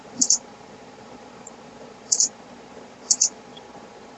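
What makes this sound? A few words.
computer mouse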